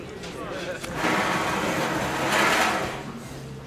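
Indistinct background voices, with a swell of rushing noise that rises about a second in, peaks and fades away after about two seconds.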